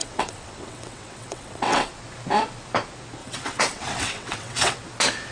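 Folding knives being handled and set down on a cloth-covered table: scattered light clicks and clinks of metal, several close together at the start and a few more spread through the rest.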